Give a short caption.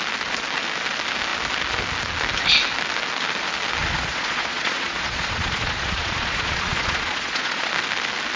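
Steady rain falling on the roof and wet ground.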